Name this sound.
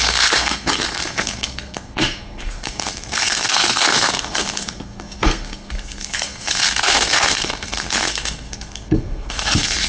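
card pack wrapper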